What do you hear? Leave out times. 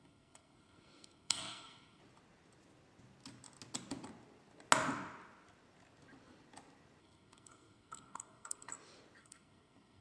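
Small clicks and taps of a hand screwdriver and screws on a laptop's metal cooling assembly as it is hand-tightened onto the motherboard.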